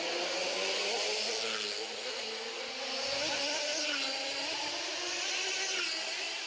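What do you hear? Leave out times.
Tethered model race car's small nitro two-stroke engine running flat out as the car laps on its cable, its high whine climbing in pitch as it gathers speed.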